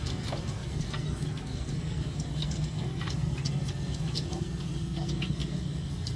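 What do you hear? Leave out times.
Dumplings deep-frying in a wok of hot oil, with scattered pops and crackles over a steady low hum.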